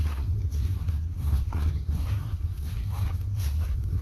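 Footsteps through grass and dry weeds on a field path, about two soft steps a second, over a steady low rumble.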